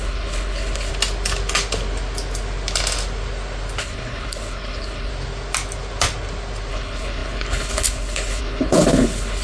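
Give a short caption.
Scattered light clicks and taps of fingers handling a laptop's internal battery and plastic chassis.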